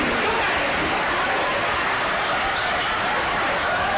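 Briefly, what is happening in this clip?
Audience applause, steady and even, with voices mixed in.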